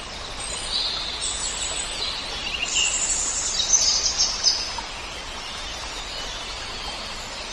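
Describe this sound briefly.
Outdoor nature ambience: birds chirping irregularly, in short high calls and a few falling notes, over a steady low hiss.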